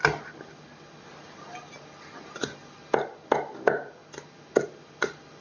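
Garlic being prepared with a large knife on a wooden chopping board: one knock as the clove is crushed under the flat of the blade, then, from about two and a half seconds in, seven chopping strokes about half a second apart.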